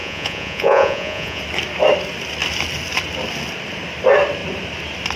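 Dog barking: three short barks, about a second in, two seconds in, and again a little past four seconds.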